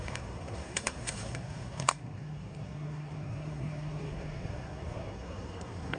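Handling noises from a freshly caught tilapia being unhooked: a few short sharp clicks and taps, the loudest about one and a half seconds in and one more near the end, over a steady low hum.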